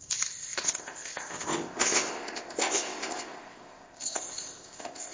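Sheet-metal apartment mailbox being opened by hand: small metallic clicks and rattles of a key and the thin metal door, with a stretch of rustling in the middle and more clicks near the end.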